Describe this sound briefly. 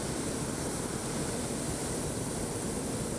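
Hot-air balloon propane burner firing, a steady loud roar.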